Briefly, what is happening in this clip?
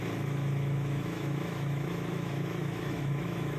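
A motor vehicle's engine and tyres drone steadily while driving through a road tunnel.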